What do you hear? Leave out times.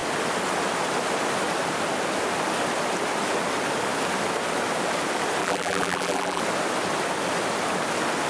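A small waterfall on a mountain stream pouring into a rock pool: a steady, unbroken rush of water.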